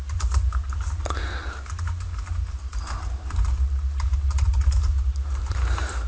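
Computer keyboard typing: irregular key clicks as a short command is typed, over a low steady hum.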